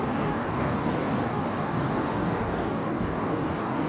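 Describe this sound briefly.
Steady, even rushing background noise with no distinct events, the kind heard from road traffic.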